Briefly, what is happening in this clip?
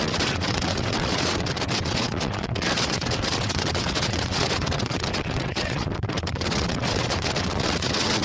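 Strong wind buffeting the phone's microphone: a loud, steady rush of noise with no pauses.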